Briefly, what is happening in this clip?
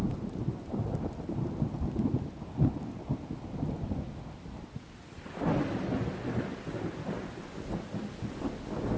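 Thunder during a heavy thunderstorm, over steady rain.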